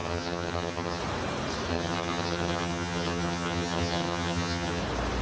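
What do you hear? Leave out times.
Steady outdoor background noise.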